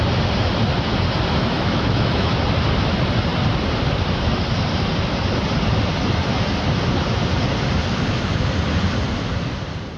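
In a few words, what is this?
floodwater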